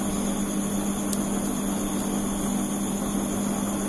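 Steady low electrical hum over a hiss, with one faint tick about a second in as small metal reel parts are handled with tweezers.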